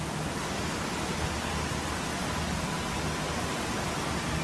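Rushing water of an indoor surf-simulator wave: a steady, loud rush with a low hum underneath.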